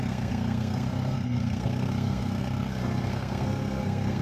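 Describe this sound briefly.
Off-road 4x4's engine running at low, steady revs as the vehicle crawls up a steep dirt mound.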